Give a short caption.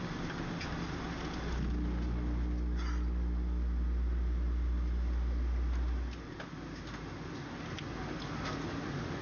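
Cabin noise of a Boeing 777-300 rolling out on the runway after landing: a steady rumble of engines and wheels.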